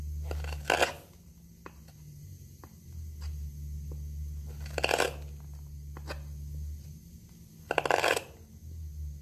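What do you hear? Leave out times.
Carving gouge digging into a mulberry wood blank.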